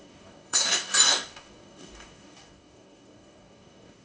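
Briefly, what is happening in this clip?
A kitchen utensil knocking and scraping against a stainless steel pot.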